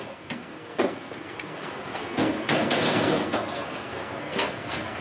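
Gunshots in an indoor shooting range, each crack followed by ringing off the hard walls. Single shots come at uneven intervals, with a quick run of shots near the middle.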